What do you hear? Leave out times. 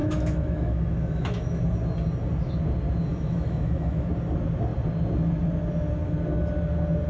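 Freight train locomotive cab running along the line: a steady low rumble of wheels on rail with a steady hum from the locomotive's equipment and a couple of faint clicks.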